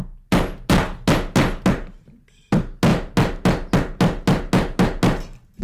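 White poly mallet striking a metal setting punch again and again, about three sharp blows a second with a short pause partway through, setting a rivet cap on a leather sheath against a metal support.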